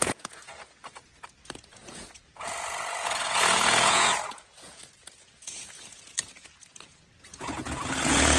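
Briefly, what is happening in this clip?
Cordless reciprocating saw cutting wood.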